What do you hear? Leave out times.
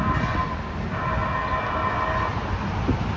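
LA Metro A Line light-rail train sounding its horn as it approaches.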